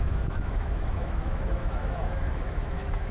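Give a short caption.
Outdoor ambience beside a road: a steady low rumble of traffic.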